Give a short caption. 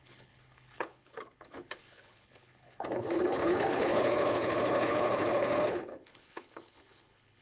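Computerized home sewing machine stitching a zipper onto PUL fabric with a zipper foot.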